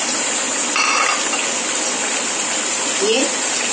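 Curry gravy simmering in a frying pan on a gas burner, a steady sizzling hiss, with a brief clatter about a second in.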